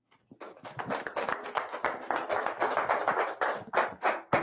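A small group of people applauding, starting about half a second in and thinning out near the end.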